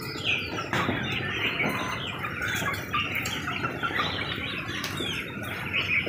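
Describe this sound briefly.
Desi chickens clucking faintly as they forage, with many quick, high chirps throughout and a few sharp clicks.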